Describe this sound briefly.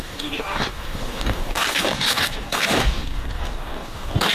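Canada goose honking: clusters of short, harsh honks in quick succession, over a low wind rumble on the microphone.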